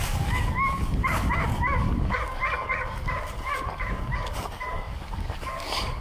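Dog yipping and whining in a quick run of short, high-pitched yelps. A low rumble underlies the first two seconds or so.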